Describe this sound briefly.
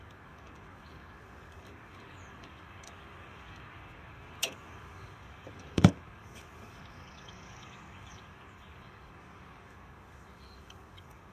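Scattered sharp metal clicks and clinks of a wrench and screwdriver working the terminal nuts of a garden tractor battery.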